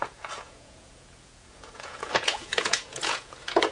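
Paper and plastic handling noise: a couple of soft paper rustles near the start, then a dense run of crinkles and sharp clicks over the last two seconds as the folded quick start guide and the plastic keypad switches are handled.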